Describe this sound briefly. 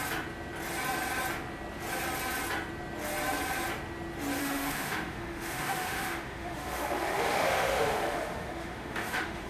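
Spyder II direct-to-screen inkjet printer printing onto a screen.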